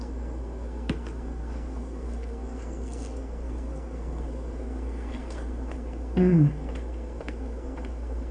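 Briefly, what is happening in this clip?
A person chewing and biting a chicken quesadilla close to the microphone: soft, wet mouth sounds with faint clicks over a steady low room hum.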